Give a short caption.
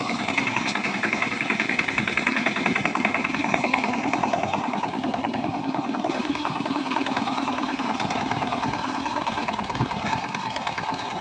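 Kamco power tiller's single-cylinder diesel engine running with a fast, even chugging, growing gradually fainter as the tiller is walked away.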